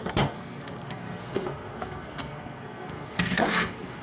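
Chef's knife cutting into a fennel bulb and knocking on a cutting board to take out the core. A sharp knock comes about half a second in, then a couple of light ticks, then a short cluster of cuts a little after three seconds.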